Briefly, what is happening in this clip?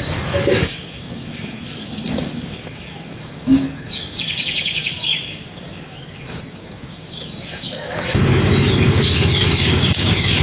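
Birds chirping and singing in short trills, over a few sharp knocks and clicks of dry firewood sticks being handled.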